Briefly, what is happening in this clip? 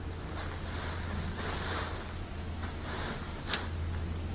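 Shovel blade digging and scraping through loose potting soil on a plastic tarp, in a run of soft gritty scrapes.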